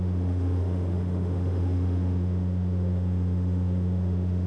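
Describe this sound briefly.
Steady cabin drone of a Dash 8 Q400's Pratt & Whitney PW150A turboprops and six-blade propellers during the climb: a loud, deep, even hum with a strong low tone.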